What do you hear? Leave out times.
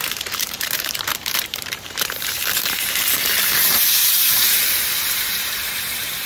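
Plastic packaging crinkling and rustling as skewers are pulled out of their bag.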